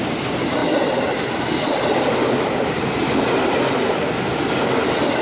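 Former JR East 205 series commuter electric train passing at close range: the steady, loud running noise of its wheels and running gear on the rails, with no let-up as the cars go by.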